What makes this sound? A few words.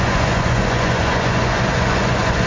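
pulse jet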